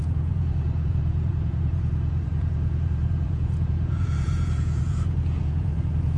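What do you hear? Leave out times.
Straight-piped 5.7-litre HEMI V8 of a 2021 Dodge Durango R/T idling with a steady, low drone, heard from inside the cabin.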